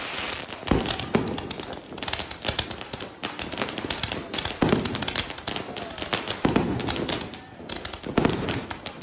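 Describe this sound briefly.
An 88-shot firework cake firing in a rapid, irregular series of launch thumps and bursting bangs, a few of them heavier than the rest.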